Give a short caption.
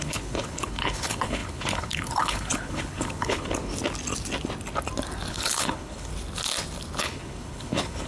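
Close-miked eating of grilled chicken.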